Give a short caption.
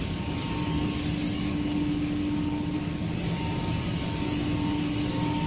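Parallel twin-screw extruder line and its feeding equipment running: a loud, steady machine drone with a constant hum tone that fades in and out.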